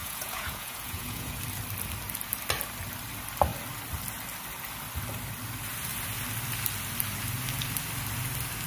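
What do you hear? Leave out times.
Flour-coated potato fries deep-frying in hot oil: a steady sizzle with occasional sharp pops.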